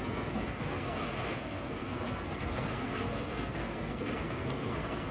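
Heavy rain drumming steadily on the glass of a wooden-framed roof skylight, heard from the room beneath it. It makes a dense, rattling patter, like water boiling in a thin aluminium pot.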